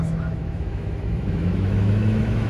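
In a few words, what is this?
car engine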